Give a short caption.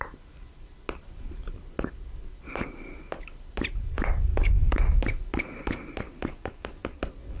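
Close-miked ASMR mouth sounds.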